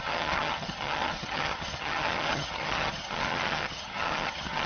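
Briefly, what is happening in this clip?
Bandsaw blade teeth being ground one after another against a spinning disc on a motor-driven table-saw shaft, over the steady run of the motor.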